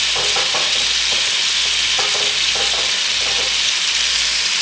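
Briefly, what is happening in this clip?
Oysters and vegetables in sauce sizzling steadily in a frying pan, with a wooden spatula stirring and giving a few short knocks against the pan.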